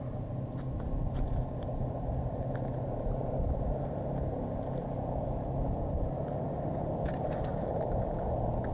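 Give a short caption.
Steady wind rumble on the camera microphone out on open lake ice, with a few faint clicks from an angler handling a perch and gear.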